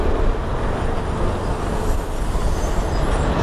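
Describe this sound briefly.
Steady road and wind rush from a Kymco Xciting S400i maxi-scooter riding in city traffic. Its engine is running, and other vehicles can be heard around it. A deep, even rumble of wind on the microphone dominates, and fainter engine tones rise and fall under it.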